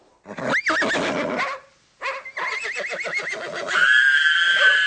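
Animal calls: a short yelp about half a second in, a quick wavering trill, then from about four seconds in a long, steady, slowly falling canine howl.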